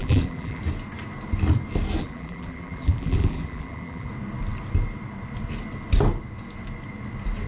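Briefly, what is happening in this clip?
Wet kitchen handling sounds from butchering a softshell turtle: squishing and dripping with scattered knocks.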